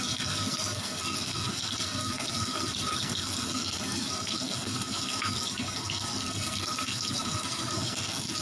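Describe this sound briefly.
Chopped onions dropped into hot oil in a frying pan, sizzling.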